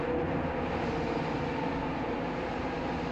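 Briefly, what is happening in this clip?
Interior running noise of a Nagoya Municipal Subway Tsurumai Line 3000-series train.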